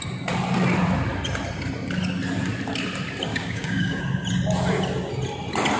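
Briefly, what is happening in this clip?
Badminton rackets striking the shuttlecock in a doubles rally, a string of sharp smacks at irregular intervals, echoing in a large hall with voices in the background.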